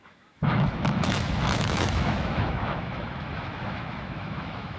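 Explosive demolition charges bringing down high-rise tower blocks: a sudden loud blast about half a second in, then a quick run of sharp cracks, fading into a long rumble as the blocks collapse.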